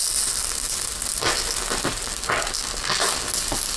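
Stick (SMAW) welding arc burning on an overhead cap pass at about 117 amps: a steady crackling sizzle with several sharper pops, the loudest about two and a half seconds in.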